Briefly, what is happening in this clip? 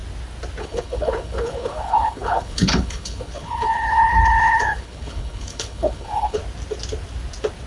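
Hens clucking softly.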